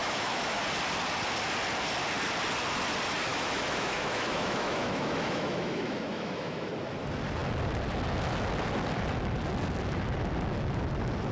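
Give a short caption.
EA-6B Prowler's two J52 turbojet engines at full power during a carrier catapult launch: a loud, steady rushing noise.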